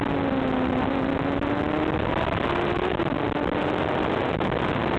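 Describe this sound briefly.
Motorcycle engine running at road speed, its pitch rising and falling smoothly with the throttle, over a steady rushing noise.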